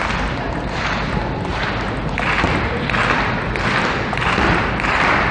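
Table tennis rally: the small ball clicking off the bats and the table at an uneven pace, a single sharp tick each time, over a steady hiss of hall noise.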